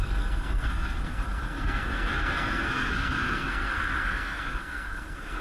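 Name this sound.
wind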